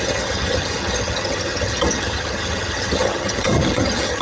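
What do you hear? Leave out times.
Puri dough frying in hot oil in a pan, a steady soft sizzle. A few sharp clicks of metal utensils against the pan.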